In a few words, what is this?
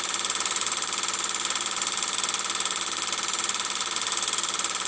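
mechanical whir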